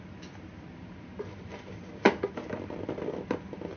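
Hands handling clear plastic containers: one sharp plastic click a little over two seconds in, then faint light taps and rustles.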